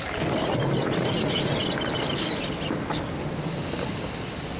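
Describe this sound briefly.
Skateboard wheels rolling on rough concrete, with sharp clacks of the board's tail popping and the board landing and striking the box several times.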